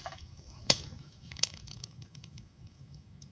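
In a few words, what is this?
wood stove fire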